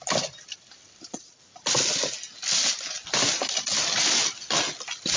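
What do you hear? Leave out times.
Long-handled pruning chisel (dodos) chopping through oil palm frond bases.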